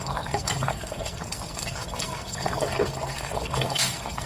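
Dark soy-sauce chicken gravy simmering in a wok: a faint bubbling with small scattered pops, and one sharper click about four seconds in.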